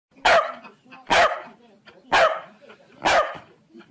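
Corgi barking: four loud, sharp barks about a second apart.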